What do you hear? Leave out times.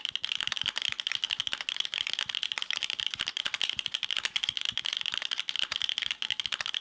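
Fast, continuous typing on a Keychron Q2 aluminium mechanical keyboard with a polycarbonate plate, 43 Studio OP Black linear switches and GMK Modern Dolch2 keycaps. The keystrokes come as a dense stream, broken by a few brief pauses.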